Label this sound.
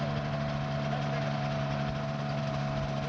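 aircraft engine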